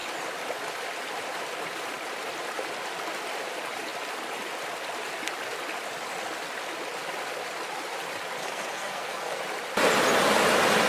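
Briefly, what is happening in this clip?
Woodland stream running over stones, a steady rush of water.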